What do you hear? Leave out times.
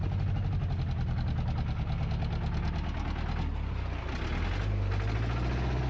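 Off-road jeep engine running steadily as it climbs a rough, stepped hill track.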